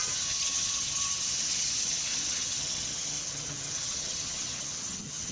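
Garden hose spray nozzle hissing steadily as its jet of water hits the pavement, coming on abruptly at the start, over a low rumble. A brief thin steady tone sounds about half a second in and lasts about a second.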